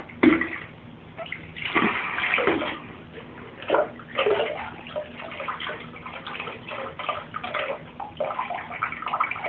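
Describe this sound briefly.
Water in a shallow bathtub with a kitten in it.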